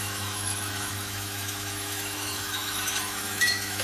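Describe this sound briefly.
Automatic bolt-and-washer assembly machine running, its vibratory bowl feeder humming steadily under a rough rattling hiss of M8x40 bolts and washers moving along the feed tracks.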